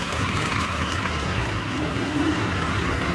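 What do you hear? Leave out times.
Diesel tractor engines running steadily under load, pulling mounted ploughs.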